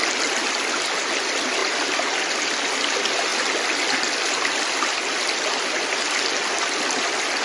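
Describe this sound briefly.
A small brook flowing steadily, a continuous even rush and babble of water.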